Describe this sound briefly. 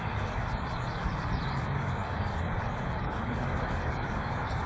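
Outdoor ambience: a few short bird chirps scattered through, over a steady low background rumble and hiss.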